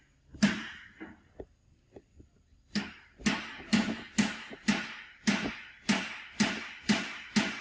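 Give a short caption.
Sharp knocking from an unseen source: a few scattered knocks.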